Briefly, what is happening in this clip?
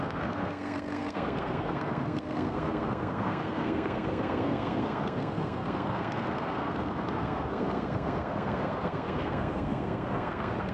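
X18 super pocket bike engine running while riding, mixed with heavy wind noise on the helmet-mounted microphone.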